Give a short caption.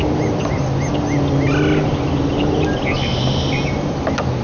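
Natural lakeshore ambience: small birds chirping.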